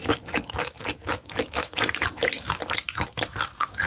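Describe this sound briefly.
Close-miked chewing of raw roughscale sole sashimi, a bone-in cut. It comes as a dense run of wet, crisp clicks and smacks.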